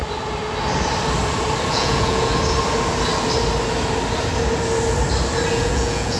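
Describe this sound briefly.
E259 series Narita Express electric train pulling into the platform and slowing to a stop.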